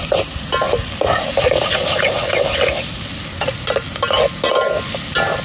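A metal spoon stirring and scraping chopped food as it sizzles in oil in a metal pot over a wood fire. Sharp clinks of spoon on pot come throughout, thickest in the second half, some with a brief metallic ring.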